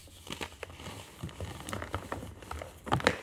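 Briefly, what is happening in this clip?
Pressed baking-soda powder blocks being crushed and crumbled by hand: a crisp, crackling crunch with sharp cracks as pieces break.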